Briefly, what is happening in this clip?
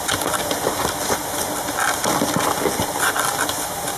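Scottish fold kitten's paws and claws scrabbling at a canvas bag and carpet while it plays: soft, irregular scratches, rustles and taps, with a couple of sharper clicks late on.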